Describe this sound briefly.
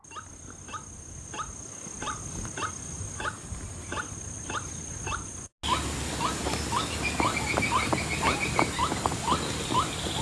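White-breasted waterhen call.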